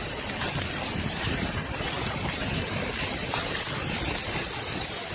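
Leaves and branches brushing and rubbing against a body-worn camera as its wearer pushes through dense undergrowth, a continuous rustling noise.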